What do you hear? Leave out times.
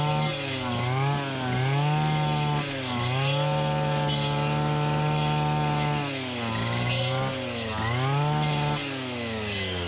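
Two-stroke petrol brushcutter running at high revs while clearing dense weeds.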